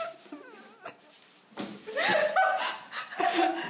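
A woman laughing, quietly at first and then louder from about two seconds in.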